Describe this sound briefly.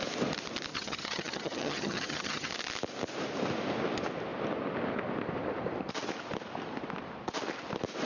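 Gaoo Collider 14-shot firework battery firing.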